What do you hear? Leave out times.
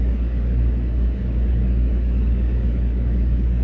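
Steady low rumble.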